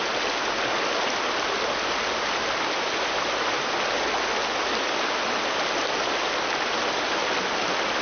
Sound effects > Natural elements and explosions
250712 01h27 ish Esperaza River middle bridge - Perpendicular to the rapids - MKE 600
Subject : Recording of the rapids 2-3m downstream of the middle bridge (Pont de Perpignan) in Esperaza. recording perpendicular to the flow of water. Sennheiser MKE600 with stock windcover P48, no filter. Weather : Clear sky, little wind. Processing : Trimmed in Audacity.